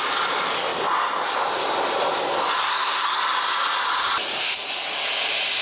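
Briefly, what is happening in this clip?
Motorcycle air blower forcing a stream of air over a washed motorcycle, a loud steady rushing hiss that blows the water off after washing.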